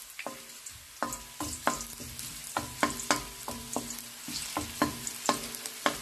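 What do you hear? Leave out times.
Minced shallots frying in hot oil in a wok, browning as the base for fried rice.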